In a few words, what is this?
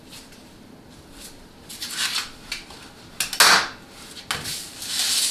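cardboard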